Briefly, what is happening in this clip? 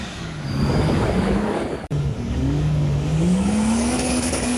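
Off-road 4x4s working through deep mud. First a Toyota Hilux pickup's engine runs under load as it crawls through a water-filled rut, with mud and water churning under the tyres.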